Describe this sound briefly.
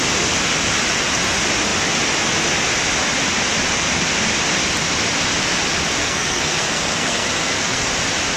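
Fast mountain river rushing through a narrow rock gorge: a steady, even rush of water with no break.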